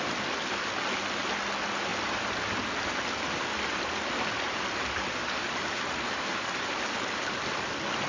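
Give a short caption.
A small creek running over rocks: a steady rush of water through a shallow riffle.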